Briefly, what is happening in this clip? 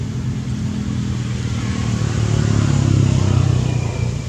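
A motor vehicle passing by.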